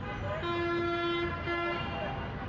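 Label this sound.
vehicle horn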